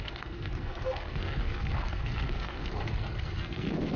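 Bicycle tyres crunching over a gravel road, with wind rumbling on the microphone and a short louder burst near the end.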